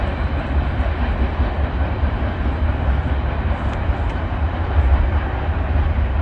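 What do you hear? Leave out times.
Oil train of tank cars rolling away on the rails, a steady rumble of wheels on track that slowly fades into the distance.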